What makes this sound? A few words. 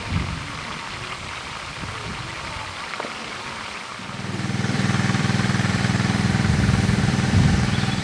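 hum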